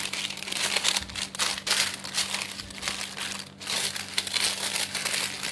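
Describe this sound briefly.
Baking paper crinkling and rustling as it is folded and crimped shut around a fish to seal a papillote parcel.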